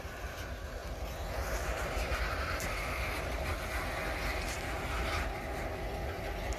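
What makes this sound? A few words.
diesel locomotive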